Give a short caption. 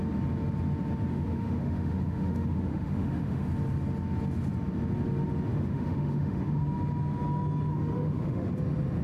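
Cabin noise inside an Airbus A350-900 on the ground: its Rolls-Royce Trent XWB engines run with a steady rumble and a whine.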